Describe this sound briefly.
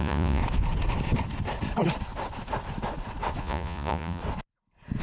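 Rapid irregular footfalls and jostling handling noise from a handheld camera carried at a run across a wet field, with wind buffeting the microphone.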